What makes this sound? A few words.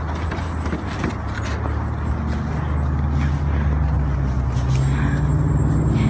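vehicle engine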